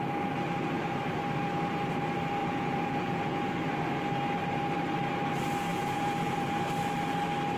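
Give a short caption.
Volvo B7TL double-decker bus idling, heard from inside the lower deck: a steady, noisy diesel idle with its Voith three-speed automatic transmission. A constant high whine sits over the lower engine hum.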